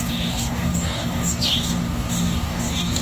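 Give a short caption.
Newly hatched budgerigar chicks peeping in the nest box.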